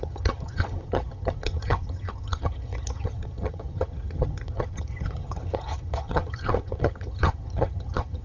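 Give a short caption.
Biting and chewing pieces of Ural clay: a run of crisp crunches that goes on throughout.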